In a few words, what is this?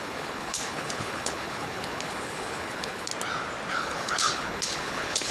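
boat motor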